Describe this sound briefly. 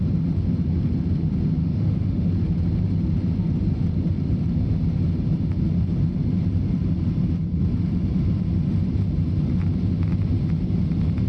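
Steady low cabin roar of an Airbus A320-family jet's engines and airflow during the climb after takeoff.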